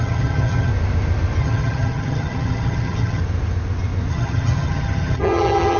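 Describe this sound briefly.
GE AC4400 diesel-electric locomotive rolling slowly past at close range as the train starts off, its diesel engine working under load with a heavy low drone and a regular clicking.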